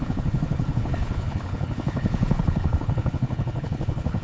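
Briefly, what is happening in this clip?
Helicopter rotors beating rapidly and steadily, with a steady whine above them.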